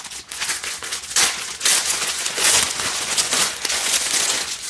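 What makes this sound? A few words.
plastic packaging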